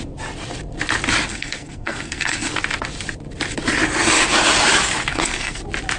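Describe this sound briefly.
Hands crushing crumbly concrete and squeezing gritty, sandy powder in a plastic bucket: continual crunching and grainy crackling, swelling with each squeeze.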